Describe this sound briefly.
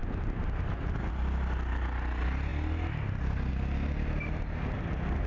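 Street traffic: cars passing close by, with a heavy, fluctuating low rumble of wind on the microphone.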